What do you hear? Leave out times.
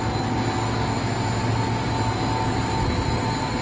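A 50-ton high-speed press for bandsaw blade production, fed by two servo strip feeders, running continuously.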